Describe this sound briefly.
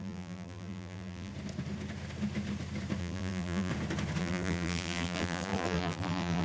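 Jeep CJ engine running under load as it pushes snow with a plow blade, growing steadily louder as it approaches.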